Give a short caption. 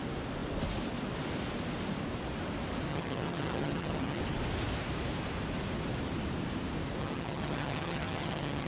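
Loud, steady rush of whitewater on a steep mountain creek.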